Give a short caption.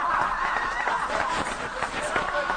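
A man's voice singing a fast embolada verse in a near-spoken style, with faint pandeiro strikes behind it.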